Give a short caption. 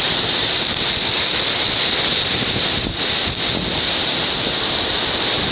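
Rough sea surf breaking and washing over a rocky shore in a steady, unbroken rush, with wind buffeting the microphone.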